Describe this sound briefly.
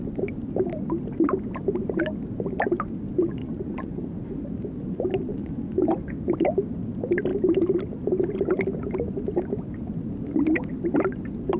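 Underwater ambience.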